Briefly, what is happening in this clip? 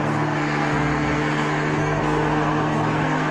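A car driving at speed, its engine holding a steady pitch over road and wind noise.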